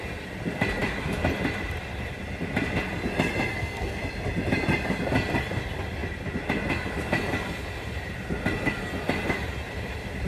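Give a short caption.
A passenger train passing close by.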